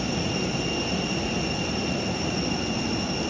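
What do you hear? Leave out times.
Jet airliner's turbine engine running on the ramp: a steady rush of noise with a high, even whine.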